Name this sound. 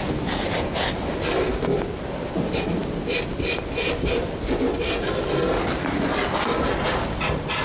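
sheet metal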